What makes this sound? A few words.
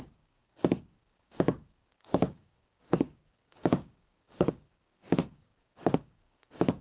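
knock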